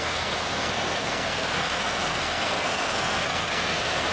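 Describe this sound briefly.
Steady rush of ocean surf breaking on a beach.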